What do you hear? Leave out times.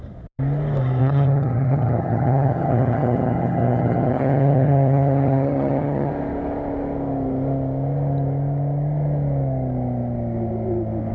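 Off-road 4x4 engines running hard under load, heard in three stretches separated by abrupt cuts. The engine note holds steady for long spells.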